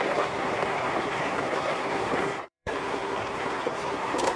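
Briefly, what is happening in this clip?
Shallow, stony stream flowing steadily over rocks, a continuous rushing and trickling.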